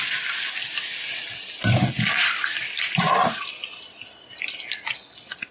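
A metal spoon stirring and scraping sardines and potatoes in a metal pot, with a couple of louder scrapes about two and three seconds in. A faint sizzle of hot oil fades away over the first two seconds.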